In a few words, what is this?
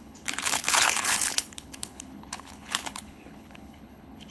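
packaging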